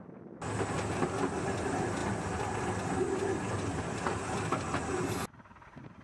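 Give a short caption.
1964 Guest-built miniature steam locomotive running with its train.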